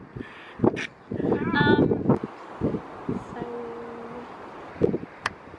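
Wind buffeting the microphone in uneven gusts, with a few brief fragments of a woman's voice about one and a half seconds in.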